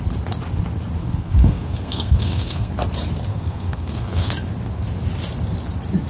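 Open wood fire crackling faintly, with irregular sharp pops.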